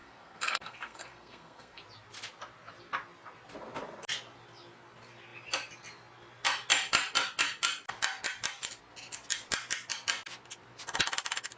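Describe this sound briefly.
Metallic clicks and ticks from a 24-tooth bicycle freewheel sprocket clamped in a bench vise as it is worked with a flat steel tool and by hand.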